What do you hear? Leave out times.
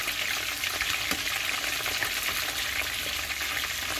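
Hot oil sizzling and crackling steadily around two whole fish shallow-frying in a pan.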